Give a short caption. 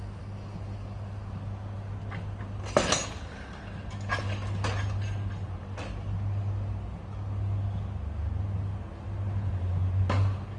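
Manually swung level crossing gates clanking and knocking as they are moved across the railway.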